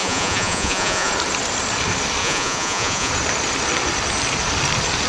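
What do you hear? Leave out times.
Steady rush of wind and road noise while riding a bicycle along an asphalt road, with wind on the microphone.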